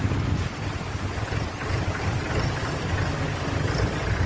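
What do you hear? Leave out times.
Mahindra 475 tractor's diesel engine running steadily while working its front loader, with a low drone that shifts in level a few times as the loader scoops and lifts paddy.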